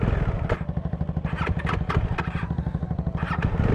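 Bajaj Dominar's single-cylinder engine running at a low, chugging idle, a rapid even beat of firing pulses, with a few short clatters over it.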